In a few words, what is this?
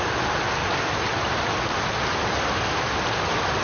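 rain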